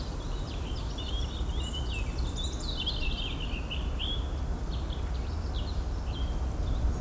Sunday afternoon, ideling in the sun, on a pile of wood, at the nothern most edge of the city, listening to the ambience
(Sony PCM D50, DPA4060)